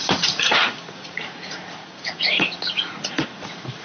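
Several sharp, irregularly spaced computer mouse clicks: a cluster in the first second, then single clicks later. These are anchor points being placed with Photoshop's pen tool, with soft whispering between them.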